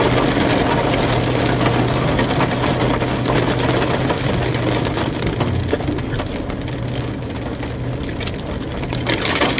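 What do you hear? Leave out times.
Steady mechanical hum of a car heard from inside the cabin.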